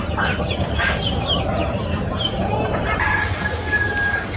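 Birds calling: short chirping notes, with one held whistle-like note about three seconds in, over a steady low background rumble.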